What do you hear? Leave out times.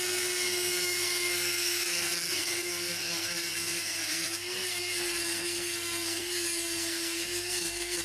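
Handheld rotary tool spinning a small abrasive sanding drum against the rough surface of a cast iron mortar: a steady motor whine with a scratchy grinding hiss, dipping slightly in pitch now and then.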